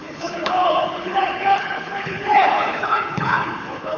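Footballers shouting and calling to each other during play, with a sharp thud of a football being kicked about half a second in.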